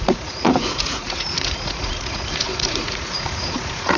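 Handling of a weighted monofilament cast net and its hand line: a few sharp knocks in the first second and another near the end, over faint high chirps from small birds.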